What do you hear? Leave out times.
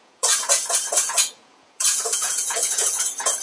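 Wire whisk beating egg-yolk sabayon in a stainless steel bowl.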